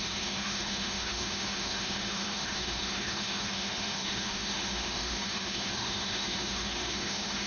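Steady hiss of a pot of cabbage simmering on a stovetop, with a steady low hum underneath.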